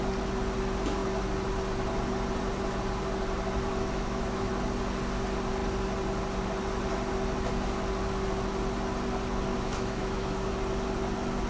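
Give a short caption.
Steady electrical hum with a constant hiss underneath, holding one pitch with no change.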